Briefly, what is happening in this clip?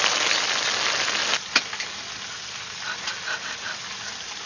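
A pot of spicy galbi stew bubbling hard on an electric pan, a dense steady hiss.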